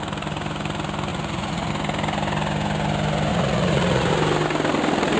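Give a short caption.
Quadcopter drone rotors buzzing in a sound-designed intro. The hum starts abruptly, holds steady and grows louder.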